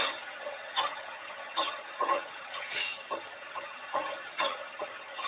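Wooden spatula knocking and scraping against a nonstick kadhai while stirring a thick onion and spice masala, in irregular strokes about once or twice a second. The loudest knocks come just after the start and about two and a half seconds in.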